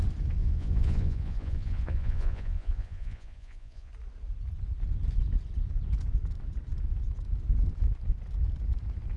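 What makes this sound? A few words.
wind noise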